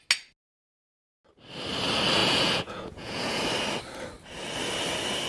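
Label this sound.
blowing on ember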